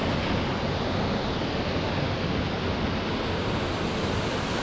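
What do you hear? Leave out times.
Steady rushing of a river and waterfall in a rocky gorge, an even, continuous sound of falling water.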